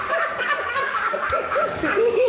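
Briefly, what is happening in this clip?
Several people laughing together, many voices overlapping in quick repeated pulses of laughter.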